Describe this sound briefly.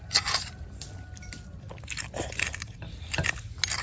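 People eating grilled scallops from the shell: chewing and mouth noises with scattered short clicks of metal spoons against the shells.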